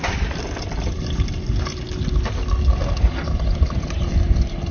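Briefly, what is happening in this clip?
Water running or being poured, with a few sharp knocks over a steady low rumble.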